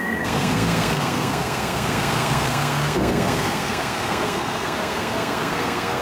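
Car driving through a parking garage: a steady rush of engine and road noise with a low hum under it. A short high beep comes at the very start, and a single loud thump about halfway through.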